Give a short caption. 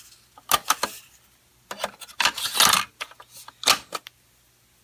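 A plastic audio cassette being handled and loaded into a Sanyo dual cassette deck: a series of sharp plastic clicks and short rattles.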